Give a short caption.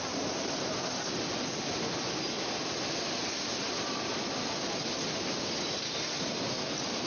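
Steady mechanical din of an automatic bottle-packing line.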